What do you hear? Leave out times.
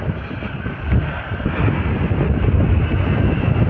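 Hero XPulse 200 4V motorcycle on the move.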